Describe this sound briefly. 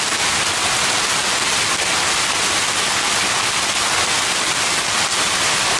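Recorded rain ambience: a steady, even hiss of rain falling on a surface.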